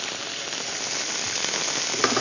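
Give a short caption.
Two zander fillets frying skin-side down in lightly warm oil in a non-stick pan.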